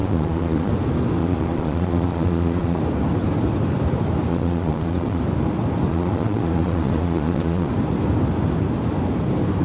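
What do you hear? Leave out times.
Steady road and wind noise inside a Town Car cruising at highway speed, an even rumble without changes.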